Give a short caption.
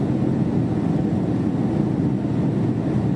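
Steady cabin noise inside a Boeing 767-300ER on approach with flaps extended: a loud, even, low rush of airflow and engines heard through the cabin wall.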